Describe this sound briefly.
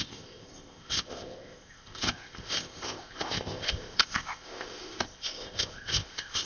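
Knife blade whittling a bamboo walking stick.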